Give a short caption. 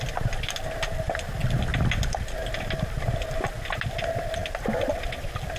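Muffled underwater sound heard through a GoPro's waterproof housing: low surging rumble of moving sea water, a steady wavering hum, and many scattered sharp clicks and crackles.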